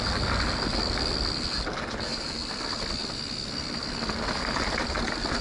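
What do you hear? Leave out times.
Mountain bike rolling fast down a dirt trail, with wind rushing over the action camera's microphone and the tyres and bike rumbling over the ground.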